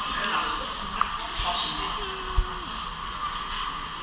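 Steady rushing storm wind and ferry noise, with faint indistinct voices and a few knocks, the loudest a low thump about two and a half seconds in.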